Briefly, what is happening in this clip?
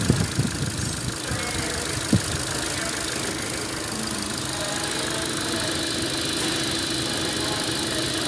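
Holden Cruze 1.8-litre Ecotec four-cylinder petrol engine idling steadily.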